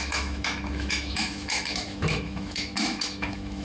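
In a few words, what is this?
rolling pin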